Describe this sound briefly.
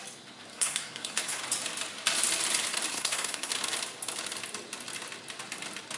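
Marbles clicking and clattering down the wooden tracks of a marble clock as its gates trip and release them, the clock turning over to the hour. Scattered clicks.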